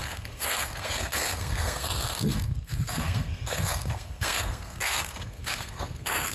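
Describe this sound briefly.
Footsteps crunching through a thick layer of dry fallen leaves at a walking pace, with a steady crackle from step to step.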